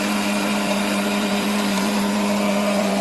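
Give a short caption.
Vision SBL-013 Jiyo+ 850 W blender motor running steadily at speed with a constant hum, grinding hard dried turmeric into powder in its stainless steel jar.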